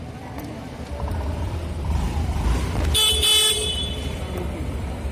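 Honda Activa 6G scooter's electric horn sounding two short beeps back to back, over a low rumble: the horn test of a newly fitted battery.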